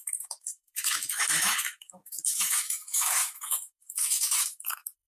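Plastic wrapping crinkling and crackling in about four bursts as it is handled and pulled open, as when a new makeup sponge is unwrapped.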